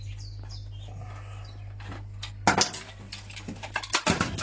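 The white plastic casing of a handheld Vax vacuum cleaner being prised and pulled apart. After a quiet stretch, a quick run of sharp plastic cracks and clicks starts a little over halfway through as the housing clips give.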